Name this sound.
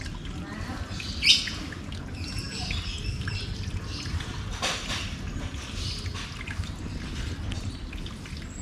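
rooster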